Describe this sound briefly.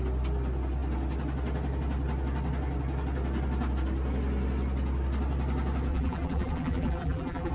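Komatsu WA180 wheel loader's diesel engine running steadily, heard from inside the cab. The owner says the engine has a rod knock.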